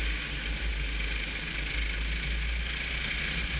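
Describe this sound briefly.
Racing kart engine running under throttle, heard from a camera mounted on the kart, with a deep rumble underneath.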